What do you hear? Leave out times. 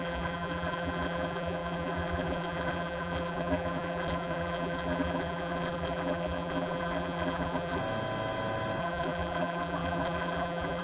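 Helicopter in level flight, heard from inside the cabin: a steady drone of engine and rotor with several constant high whining tones over a low hum, unchanging throughout.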